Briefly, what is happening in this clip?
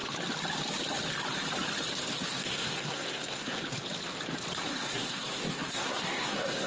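Bourbon gushing in streams from the bung holes of barrels above and splashing into a metal trough: a steady pouring sound with small splashes throughout.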